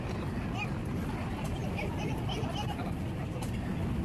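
Busy food-court background: a steady low hum with indistinct chatter of other diners, and one small click about three seconds in.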